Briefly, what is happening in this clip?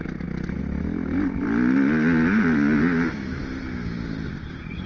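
Motocross bike engine heard from onboard, revving up and down over and over as the rider accelerates out of corners and down the straights.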